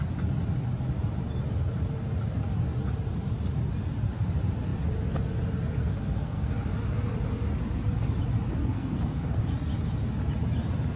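Steady low outdoor rumble with no distinct pitched sound, and a few faint high clicks near the end.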